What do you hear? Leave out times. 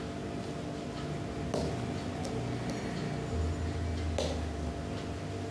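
Embroidery needle working pink silk thread through black silk-cotton fabric in buttonhole-stitch filling.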